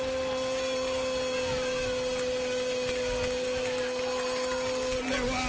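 Male radio football commentator's long, drawn-out goal cry, "gol" held on one steady, slightly falling note for about five seconds, breaking briefly near the end and then taken up again.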